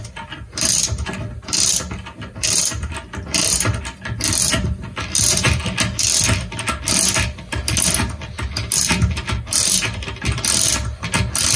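Half-inch ratchet wrench clicking in short bursts, about one a second, as it swings back on each return stroke while tightening a toilet seat bolt.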